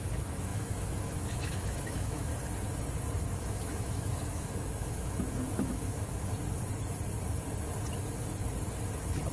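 Steady low rumble of a running machine, even and unbroken throughout, with a short burst of speech at the very end.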